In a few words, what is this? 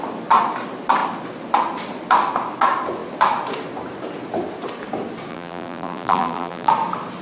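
horse hooves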